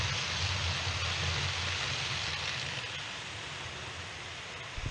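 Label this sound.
model train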